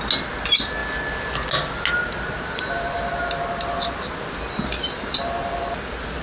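Metal salad servers clinking against a glass mixing bowl and a ceramic serving dish while salad is scooped and served: a string of sharp clinks, the loudest about a half and one and a half seconds in, a few leaving a brief ring.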